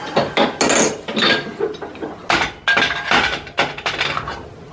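A quick run of sharp metallic clinks and knocks as steel lathe tooling is handled: the tailstock drill chuck and tools are knocked against the machine's carriage and tailstock, about a dozen strikes.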